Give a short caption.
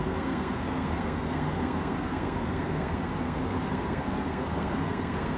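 Montreal Metro rubber-tyred train running through the tunnel, heard from inside the car: a steady, loud running noise of the tyres and motors.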